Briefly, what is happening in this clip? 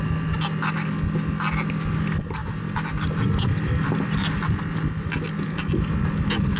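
Doradid (thorny) catfish out of water, croaking by working their pectoral fins: many short, irregular croaks overlapping throughout.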